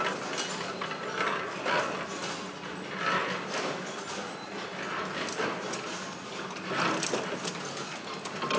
Machines stamping and cutting forms out of paper and cardboard. recorded with Sony D50, 90 degrees stereo. Thanks to Sandro.
Laak, The Netherlands, 13 March 2012, 13:45